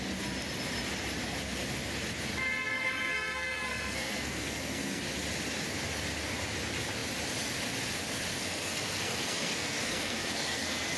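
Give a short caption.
Steady rush of rain and car tyres on a wet road.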